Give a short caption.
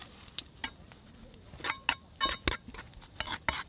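Noodles and bean sprouts sizzling in a hot wok as they are stir-fried with tongs, a steady frying hiss.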